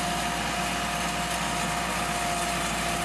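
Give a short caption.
Case 90XT skid steer's four-cylinder diesel engine running steadily as the machine drives and turns on gravel.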